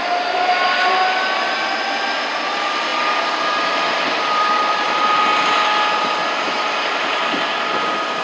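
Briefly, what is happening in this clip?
Class 66 diesel locomotive's two-stroke V12 engine working as it hauls a container train, its whine rising slowly in pitch.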